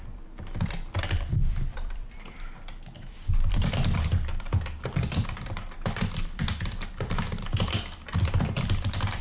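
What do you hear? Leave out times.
Computer keyboard typing: rapid, irregular keystrokes in runs with short pauses.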